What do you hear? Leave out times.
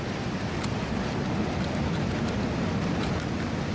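Ocean surf breaking and washing against a rock wall, with wind buffeting the microphone. Waves surge louder several times.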